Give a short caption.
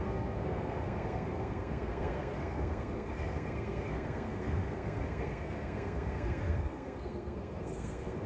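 Metro station ambience.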